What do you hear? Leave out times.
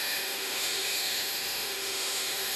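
DeWalt cordless drill running at a steady speed, boring out a hole in a flat aluminium bracket to make it bigger, the motor holding one even pitch throughout.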